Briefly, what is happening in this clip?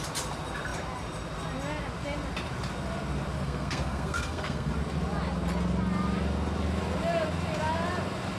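Street-food stall clatter: metal pots, plates and utensils clinking and knocking against a steel counter.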